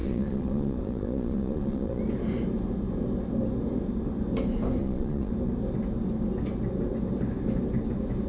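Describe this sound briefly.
Steady low hum of background room noise, with a few faint clicks scattered through it.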